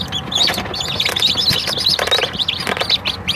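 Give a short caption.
Newly hatched chicks peeping in an incubator.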